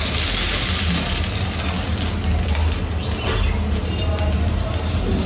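Dosa batter sizzling softly as it is drizzled onto a hot iron tawa, a steady hiss with a few faint clicks.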